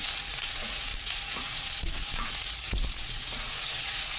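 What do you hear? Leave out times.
Cut okra sizzling as it fries in hot oil in a non-stick kadhai, stirred with a wooden spatula that scrapes and taps against the pan.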